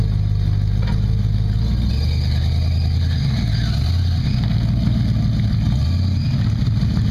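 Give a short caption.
Old Dodge Power Wagon truck engines running and revving under load as the trucks crawl through deep mud, the engine pitch rising and falling.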